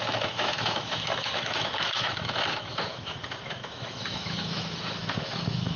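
Conure chicks scrabbling on a wire-mesh floor in a plastic crate: faint scattered clicks and light taps from their feet and wings, thinning out about halfway through.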